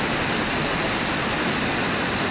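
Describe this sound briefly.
Waterfall: a steady, unbroken rush of water pouring over the falls.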